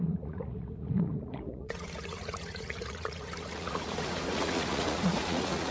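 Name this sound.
running water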